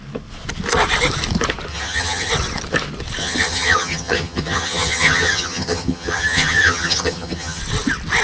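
Baitcasting reel being cranked to retrieve a lure, with water moving against the boat and a sharp click about half a second in.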